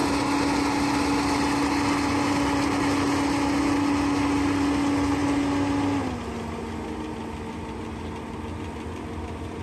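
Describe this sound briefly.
Sugarcane harvester running steadily while it cuts cane, with one steady humming tone over its engine noise.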